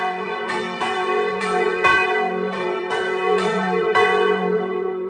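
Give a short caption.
Several large church bells swinging and ringing together in a full peal, heard close up from inside the belfry.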